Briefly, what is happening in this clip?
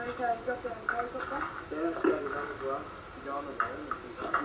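Indistinct talking played back through a television's speaker and picked up in the room.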